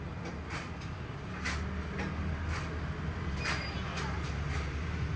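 Moving city bus heard from inside the cabin: a steady low rumble of engine and road noise, with sharp rattles and knocks from the bus body about once a second.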